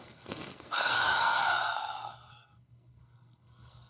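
A person breathes in and then lets out a long, loud sigh about a second in, which fades away over about a second and a half.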